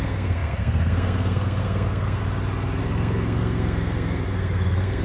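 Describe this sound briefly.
Side-by-side UTV engine running under way on a trail.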